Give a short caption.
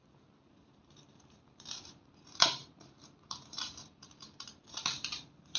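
Fine metal chain and glass crystal beads being handled on a tabletop.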